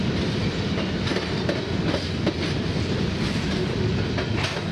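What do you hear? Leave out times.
Covered hopper cars of a freight grain train rolling past at speed: a steady rumble of steel wheels on the rails, with scattered clicks as wheels cross rail joints.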